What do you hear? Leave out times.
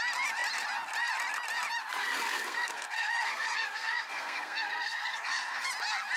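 A large flock of snow geese calling together overhead, a dense, unbroken chorus of many overlapping high yelping honks as the flock circles down over the decoys.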